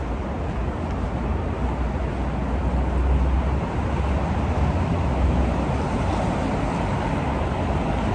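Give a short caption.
City street traffic: cars driving past on a wide avenue, a steady noise of tyres and engines that swells now and then as single vehicles go by.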